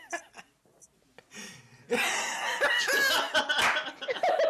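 People laughing, quietly at first and then breaking into loud laughter about two seconds in.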